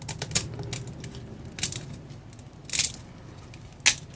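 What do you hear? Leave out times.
3D-printed ABS support lattice snapping and tearing as it is pulled by hand from a steering-wheel pattern: scattered, irregular sharp cracks and clicks.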